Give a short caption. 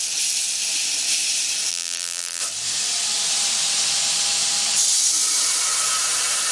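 Belt grinder running, with a forged XC75 carbon-steel knife blade pressed against the abrasive belt to grind the cutting-edge bevels.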